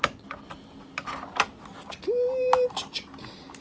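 Hard plastic toy parts clicking and snapping as a toy trailer is handled, with a brief held hum from a man a little past halfway.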